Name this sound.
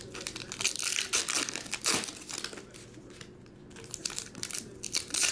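foil wrapper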